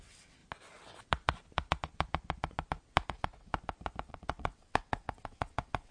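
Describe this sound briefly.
Writing on a plastic writing tablet held close to the microphone.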